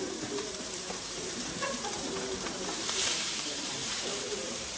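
Meat searing in a hot frying pan: a steady sizzle that swells louder about three seconds in, as the meat is moved with tongs.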